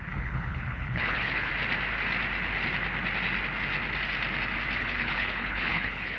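A steady rushing noise sets in about half a second in and holds evenly, over the low hum of an old film soundtrack.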